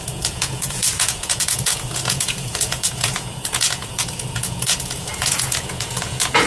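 Wood fire crackling: many irregular sharp pops and snaps, with a brief rustle near the end.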